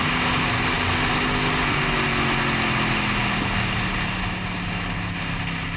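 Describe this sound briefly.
Sport motorcycle engine at track pace, heard from on the bike.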